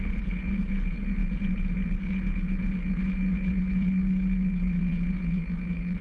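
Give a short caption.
Recumbent trike rolling along a concrete trail: a steady, loud hum of tyres and chain drive picked up close by the frame-mounted camera.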